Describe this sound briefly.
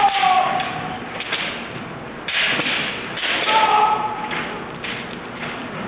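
Kendo fighters' kiai: about four long, loud shouts that bend in pitch. Between them come many sharp knocks and thuds from bamboo shinai strikes and stamping footwork on the stage.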